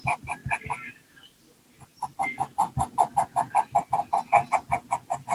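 White pencil stroking quickly back and forth on toned sketchbook paper, a faint scratching of short strokes about six a second, pausing for about a second early on before resuming.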